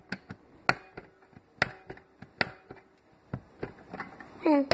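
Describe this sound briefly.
A plastic toy doll chair being handled.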